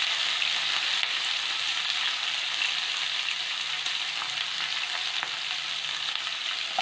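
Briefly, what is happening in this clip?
Yellow and red bell pepper strips, garlic and curry leaves sizzling in coconut oil in a nonstick pan. A wooden spatula stirs them.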